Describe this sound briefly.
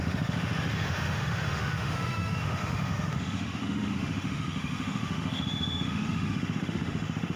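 Small motorcycle and scooter engines running at low speed as they ride through shallow floodwater, a steady engine sound throughout.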